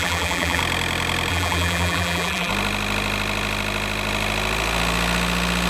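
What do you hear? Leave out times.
Volkswagen Passat TDI diesel engine running at idle.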